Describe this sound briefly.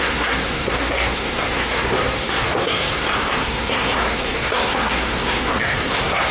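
A person chewing a large, whole-bite sushi roll with the mouth closed: faint, irregular clicks and smacks from the mouth.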